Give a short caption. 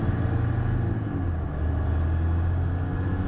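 Mercedes-Benz Citaro Facelift city bus's diesel engine heard from inside the bus.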